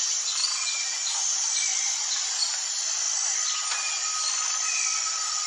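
Forest ambience: a dense, steady drone of insects with scattered short bird chirps over it, and a long steady high note joining about three and a half seconds in.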